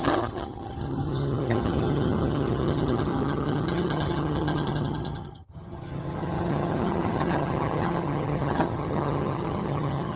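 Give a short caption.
John Deere 17D mini excavator's diesel engine running steadily under hydraulic work.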